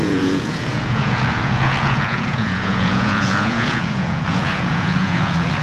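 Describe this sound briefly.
Several motocross bike engines running hard and revving, the pitch rising and falling as riders accelerate and pass.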